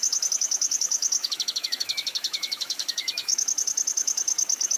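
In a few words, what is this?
songbird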